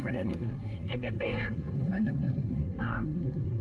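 Steady low road and engine rumble inside the cabin of a moving car, with brief bits of talk over it.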